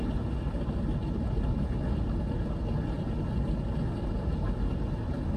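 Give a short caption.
Steady engine and tyre noise heard inside a moving car's cabin, a continuous low rumble with no sudden events.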